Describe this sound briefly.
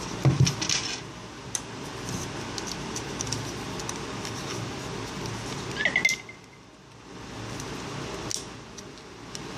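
Plastic clicks and snaps of a mobile phone being handled and pressed together.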